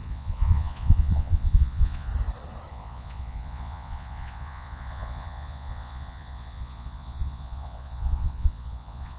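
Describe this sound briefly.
Steady high-pitched chirring of insects in the grass.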